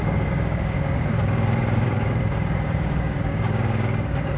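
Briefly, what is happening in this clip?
Triumph Speed Twin 900's parallel-twin engine running while the motorcycle is ridden along the road. The engine note climbs gradually and dips and picks up again several times as the throttle is eased and reopened.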